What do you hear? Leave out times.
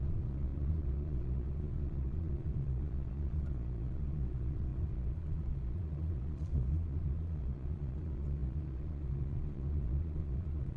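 A car driving along, with a steady low rumble of road and engine noise.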